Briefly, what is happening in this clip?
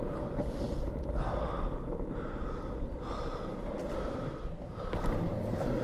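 Longboard wheels rolling over tarmac at speed: a steady rumble with a constant hum, broken by irregular knocks from the road surface.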